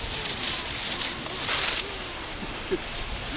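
Skis sliding and scraping on packed snow, a hiss that swells twice as the skis turn and carve. Faint distant voices are heard underneath.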